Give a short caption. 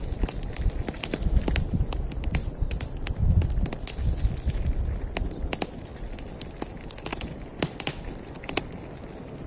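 Wood campfire crackling, with irregular sharp pops and snaps through the whole stretch, a few of them loud.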